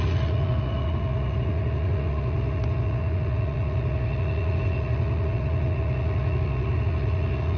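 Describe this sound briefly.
Class 68 diesel-electric locomotive's Caterpillar V16 engine running while the locomotive stands, a loud, steady, throbbing low rumble with a steady whine over it.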